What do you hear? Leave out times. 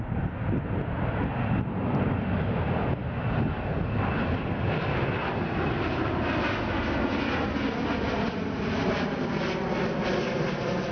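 Airbus A330 twin jet engines at takeoff power, passing low overhead during the climb-out.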